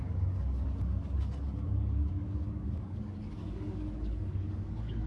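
Bus engine idling with a steady low rumble.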